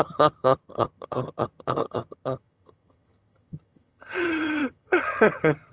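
A person giggling in quick short bursts for about three seconds. After a pause come two short voiced sounds near the end.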